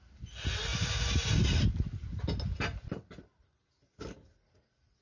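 Cordless drill-driver running for about a second and a half, driving a screw through a concealed hinge into a cabinet door panel and stopping short of fully tight. A few light clicks follow, and a single knock near the end.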